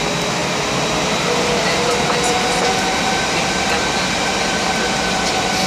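Steady airliner cabin noise on the ground: the rumble and hiss of idling jet engines and air conditioning, with a faint whine that rises slowly in pitch.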